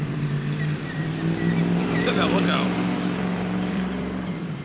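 A nearby vehicle engine running steadily at idle, a low even hum that shifts down slightly about four and a half seconds in. A couple of short higher-pitched calls sound briefly around the middle.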